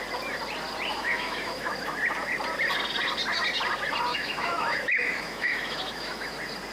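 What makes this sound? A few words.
chicken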